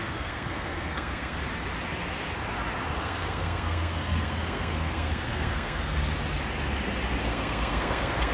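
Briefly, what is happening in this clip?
Street traffic, with cars driving past on the road.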